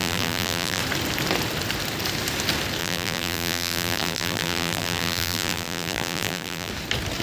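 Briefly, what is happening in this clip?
Rain falling, a steady hiss with many sharp ticks of single drops.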